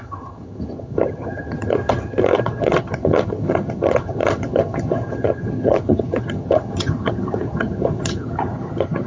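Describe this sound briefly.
Slate pencil pieces being bitten and chewed: a rapid, irregular run of sharp crunches and clicks, broken by two short pauses.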